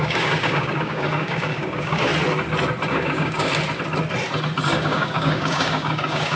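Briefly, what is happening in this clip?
Portable drum concrete mixer running: a steady motor hum with sand and gravel churning in the turning drum. Shovels scrape and dump aggregate into it throughout.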